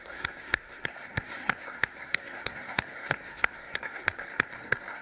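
Audience applauding, a steady patter of many hands, with one person's close, sharp claps about three a second standing out above it, picked up at the podium microphone.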